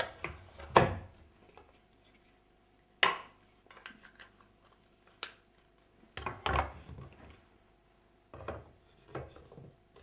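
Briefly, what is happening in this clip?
Wooden parts of a painted wooden baby walker handled and fitted together by hand: irregular knocks, clunks, taps and short scrapes of wood on wood as pegs, panels and wheels go into place.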